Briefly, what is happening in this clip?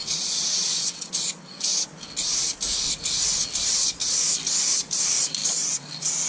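Aerosol spray-paint can hissing as paint is sprayed onto a wall, in long sprays broken by many brief stops as the nozzle is let go and pressed again.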